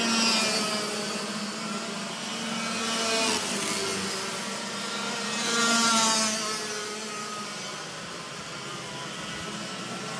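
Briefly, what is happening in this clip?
Racing kart engines buzzing as a pack of karts laps a wet track.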